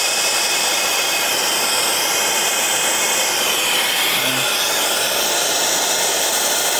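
Acetylene B-tank torch burning with a steady hiss, its flame heating a copper pipe joint for brazing.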